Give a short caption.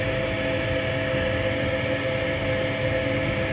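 Desktop 3D printer running while printing a plastic knob: steady fan whir with motor hum and tones.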